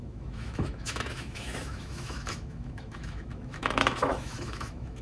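Pages of a large photobook turned by hand: stiff paper sliding and rustling, the loudest rustle about three and a half seconds in.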